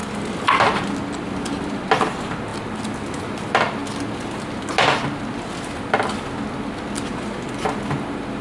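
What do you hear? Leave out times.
Pages of a thick art book being turned by hand, one after another.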